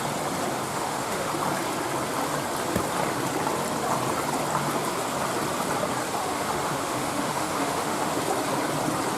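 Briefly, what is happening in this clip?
Shallow rocky creek running and trickling over stones, a steady rush of water, with a few light knocks.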